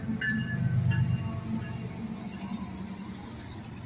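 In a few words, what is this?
freight train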